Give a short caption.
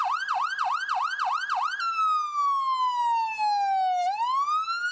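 Scania P400 fire engine's siren run through its tones: a fast yelp.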